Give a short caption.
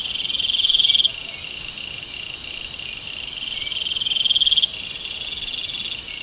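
Insects chirping faintly.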